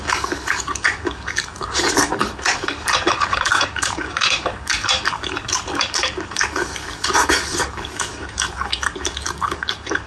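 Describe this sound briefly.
Close-up chewing and biting of abalone in chili sauce: dense, irregular sharp clicks and crackles of a mouth working on chewy shellfish.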